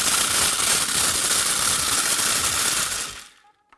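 Food processor running, grinding frozen corn kernels into a powder: a loud, steady whir with grinding grit. It stops for about half a second near the end and then starts again as it is pulsed.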